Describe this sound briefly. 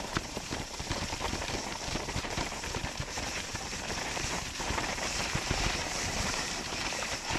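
Esla T7 kicksled's narrow snow runners scraping steadily over icy, hard-packed snow while a dog pulls the sled at a run.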